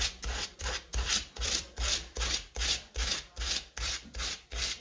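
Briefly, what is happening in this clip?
Sandpaper rubbed back and forth by hand over carved wood, rounding off the relief.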